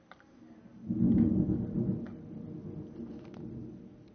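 Thunder rumbling: a deep roll that builds about half a second in, peaks sharply, then rolls on and slowly fades.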